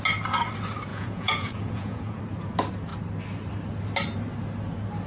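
Metal fork clinking against a ceramic plate, about four sharp clinks spaced roughly a second apart, over a steady low hum.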